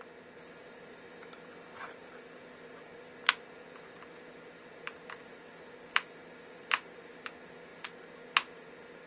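Sharp, separate plastic clicks and snaps, about eight of them starting about a third of the way in, the first the loudest, as the glued plastic case of a Compaq Concerto battery is pried apart along its seam with flat-head screwdrivers; the case is cracking as it is worked open. A faint steady hum runs underneath.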